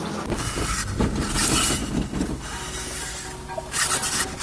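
4-inch Vertex VA4 steel milling vise slid across a surface plate: two short scraping rasps, about one and a half seconds in and again about four seconds in.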